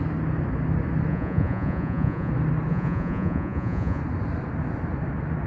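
Steady low engine drone from distant traffic or machinery, with an even outdoor background hiss.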